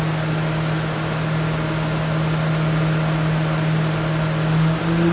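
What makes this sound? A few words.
motorcycle engine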